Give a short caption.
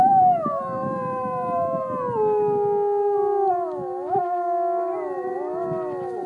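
Several grey wolves howling together in a chorus, long overlapping howls held at different pitches.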